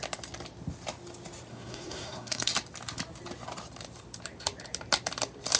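A baseball card pack and its cards being handled: quick papery clicks and snaps, with a denser rustle about two and a half seconds in and again near the end.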